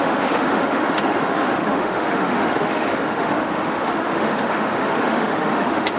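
Steady road and tyre noise of a vehicle cruising on the interstate, heard from inside the cabin, with a couple of faint clicks.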